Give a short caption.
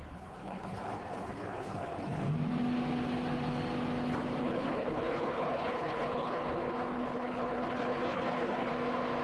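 A Class 142 Pacer diesel railcar's engine rumbling as the unit rolls past slowly.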